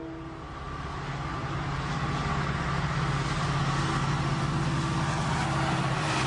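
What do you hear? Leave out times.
A WDP-4D diesel locomotive (EMD two-stroke) approaches and passes at speed.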